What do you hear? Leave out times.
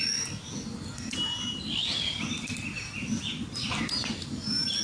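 Birds chirping in many short, high calls.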